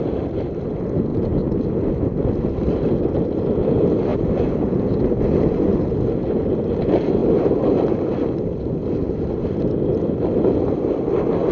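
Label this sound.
wind noise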